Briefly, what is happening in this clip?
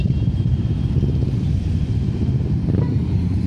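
A stream of motorcycles, cruisers and sport bikes, riding past one after another at low speed. Their engines run continuously, with the pitch rising and falling as individual bikes go by.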